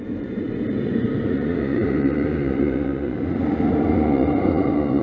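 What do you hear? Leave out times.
Low, dark rumbling drone of a film soundtrack.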